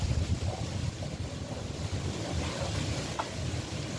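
Wind buffeting the microphone, a continuous low, gusting rumble.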